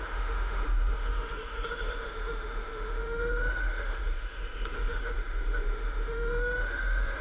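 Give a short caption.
Electric go-kart motor whining, its pitch rising again and again as the kart accelerates and falling back as it slows, over a steady low rumble from the kart shaking the onboard camera.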